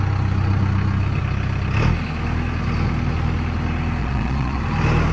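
JCB 3DX backhoe loader's diesel engine running steadily. Its note shifts about one and a half seconds in and swells briefly near the end.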